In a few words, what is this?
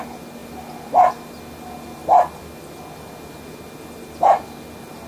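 animal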